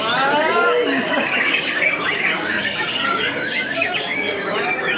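Several white-rumped shamas singing over one another: a dense, unbroken mix of whistled notes sweeping up and down in pitch, with quick harsh runs among them.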